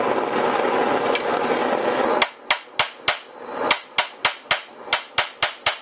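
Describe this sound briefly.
Hand hammer striking a red-hot steel rod on a small steel anvil, forging the square point of an awl.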